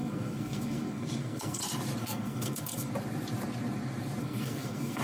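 Steady low room hum with a few faint, scattered clicks and rustles from someone moving about close by.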